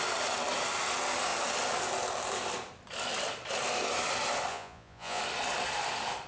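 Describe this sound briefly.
A small remote-controlled robot car's electric drive motors whirring in stop-start spurts as it drives across a hardwood floor. The whir rises and falls as its speed is changed from a gamepad joystick.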